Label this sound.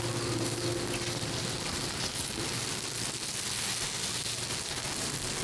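roasting fire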